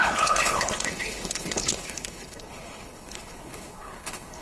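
Wood fire crackling in a masonry oven, with many sharp cracks for about two seconds, then dying down to a quiet background with faint birdsong.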